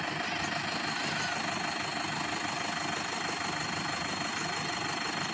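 Toyota Hilux D-4D diesel engine idling steadily while the pickup is stuck in deep mud.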